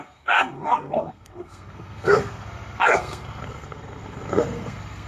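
Boxer dog barking in short, sharp barks: a quick run of four in the first second or so, two more a second apart, and a fainter one near the end.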